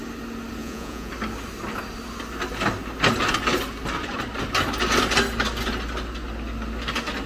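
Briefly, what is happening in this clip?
Hyundai R170W wheel excavator's diesel engine running with a steady low rumble.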